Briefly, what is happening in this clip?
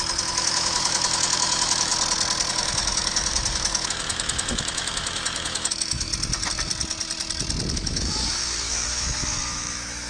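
Babetta 207 moped's 50 cc single-cylinder two-stroke engine running steadily up close.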